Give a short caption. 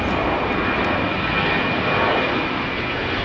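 Boeing 737-800 jet engines.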